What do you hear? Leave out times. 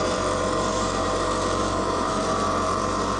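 Diesel engine of heavy road-paving machinery running steadily.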